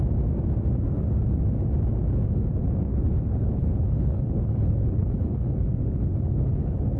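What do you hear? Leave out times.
Yamaha Aerox 155 scooter's single-cylinder engine and CVT running at road speed, easing off as the scooter slows from about 70 to 60 km/h, with a steady low rumble of road noise.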